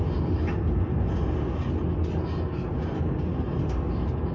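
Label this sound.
electric train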